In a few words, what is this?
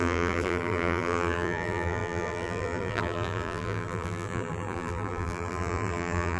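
camp stove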